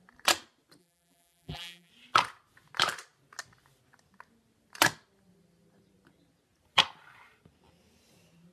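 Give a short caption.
Dice-stacking cup work: dice clacking and rattling inside a plastic cup moved over a hard tabletop, in a series of sharp, irregular clacks with a few short rattles.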